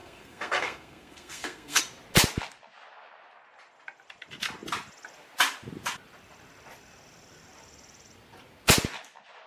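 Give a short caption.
Dragon Claw .50 caliber PCP big-bore air rifle firing 177-grain lead round balls: a series of sharp shots.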